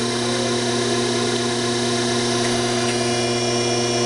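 Metal lathe running at a steady speed, a constant hum with a whine, turning a straightened steel shaft while it is checked for runout with a dial indicator.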